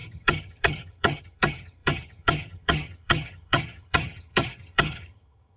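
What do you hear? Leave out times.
Hand hammer striking repeatedly.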